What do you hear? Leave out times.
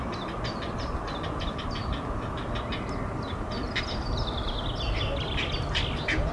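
Grey heron chicks begging to be fed at the nest.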